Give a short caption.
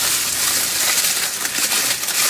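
Plastic bubble wrap crinkling and rustling with many small crackles as a wrapped part is pulled out of a cardboard box and handled.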